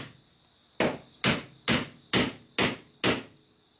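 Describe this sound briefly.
Hammer blows on a wooden chair's crest rail, driving it down onto the tops of the spindles and posts.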